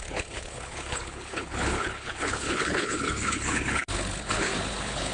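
Mahindra 575 DI tractor's four-cylinder diesel engine running steadily while working a tilled field, with a brief dropout about three and a half seconds in.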